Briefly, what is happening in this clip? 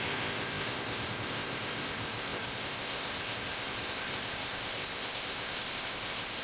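Steady, even hiss with a thin, high, constant whine: the background noise of the aircraft's intercom and radio audio feed, heard between radio calls during the climb.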